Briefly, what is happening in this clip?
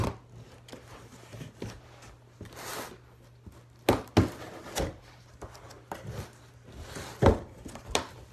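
Cardboard shipping box being opened and handled by hand: irregular knocks and thumps of the box and its flaps, with rustling and scraping of cardboard and packing between them.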